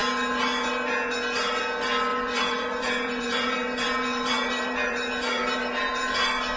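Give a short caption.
Church bells ringing in a continuous, dense peal of several bells.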